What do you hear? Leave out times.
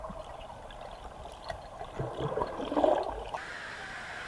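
Pool water heard by a microphone that dips under the surface: splashing wash.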